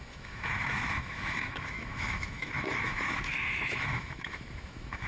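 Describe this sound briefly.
Gear being handled in and around a kayak's round deck hatch: irregular swishing and rustling.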